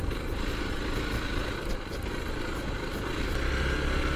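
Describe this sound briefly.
Hero Xpulse 200 4V's single-cylinder engine running under way.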